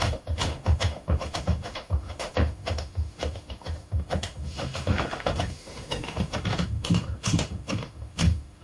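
Many quick, irregular clicks and taps of metal parts being handled as a chainsaw attachment's metal mounting plate is fitted against an angle grinder's head.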